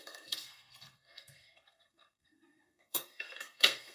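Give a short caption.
Metal spoon and fork clinking and scraping against a large stainless-steel tray.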